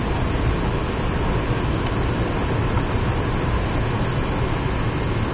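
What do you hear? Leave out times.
Steady cabin noise of an airliner descending on approach: engine and airflow noise heard inside the cabin, heaviest in the low end.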